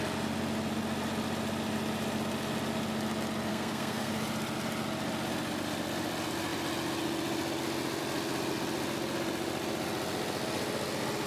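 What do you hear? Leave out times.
The 120 hp Perkins 5.8-litre six-cylinder diesel engine of a homemade tracked bog ditcher running steadily at an even pitch.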